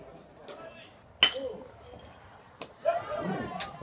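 A single sharp crack with a short metallic ring about one and a half seconds in, then a smaller click and men's voices calling out across a baseball field near the end.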